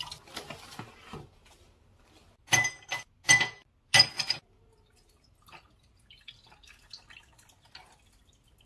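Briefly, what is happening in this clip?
Water from a kitchen tap running into a stainless steel sink as things are washed, starting and stopping.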